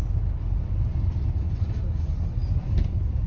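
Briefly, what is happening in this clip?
Steady low engine and road rumble inside a moving bus.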